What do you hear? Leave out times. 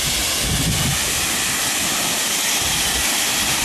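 Waterfall: water falling down a rock face into a pool, a steady rushing hiss with an irregular low rumble underneath.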